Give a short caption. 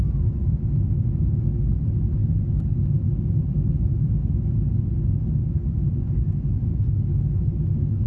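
Steady low rumble of a Boeing 777's engines and rushing air heard inside the cabin at a window seat over the wing, on short final approach just before touchdown.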